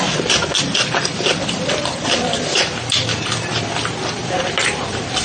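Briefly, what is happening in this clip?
Close-miked eating sounds from a mouthful of chicken biryani.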